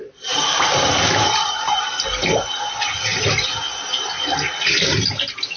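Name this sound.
water tap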